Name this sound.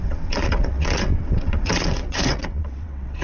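power tool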